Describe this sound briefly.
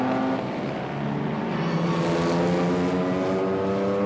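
Race car engines accelerating through the gears, several at once: pitch climbs, drops at each upshift and climbs again.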